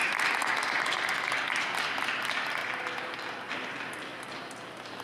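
Audience applause, many hands clapping together, strongest at the start and slowly tapering off.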